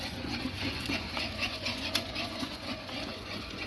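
Small electric motor of a child's battery-powered ride-on toy scooter running with a steady hum, with a light irregular rattle and one sharp click about two seconds in.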